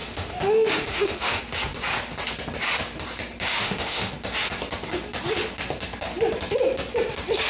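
A small rubber basketball bounced rapidly and low on a ceramic tile floor, a quick run of hard taps. A baby's short babbling calls come in about a second in, in a string from about the middle on, and again near the end.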